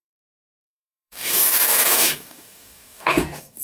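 A smooth hissing swish about a second long, then a single sharp knock a little after three seconds in.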